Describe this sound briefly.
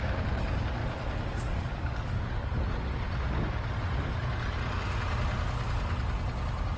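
Massey Ferguson tractor engine running steadily under load while pulling a mounted plough through stubble.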